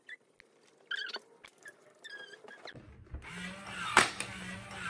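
A few light squeaks, then about three seconds in a small battery-powered DC motor switches on and runs with a steady hum. The kit's spring-loaded table tennis ball launcher snaps loudly about once a second as the turning wooden cam releases it.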